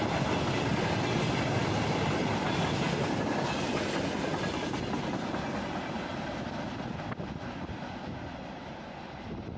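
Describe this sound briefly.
Freight train wagons (tank cars and open wagons) rolling past close by, a steady rumble with wheels clacking over the rail joints.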